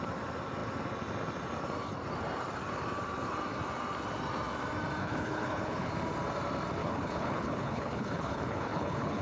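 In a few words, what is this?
electric dirt bike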